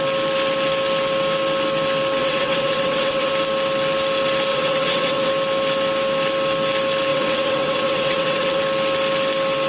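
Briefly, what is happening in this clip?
Stick-welding arc from a 7018 low-hydrogen electrode crackling and hissing steadily as it burns along an open root pass, with a steady hum underneath.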